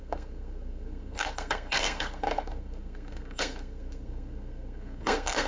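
Clicking and clacking of keys, as on a computer keyboard being typed on, in short irregular bursts with pauses between.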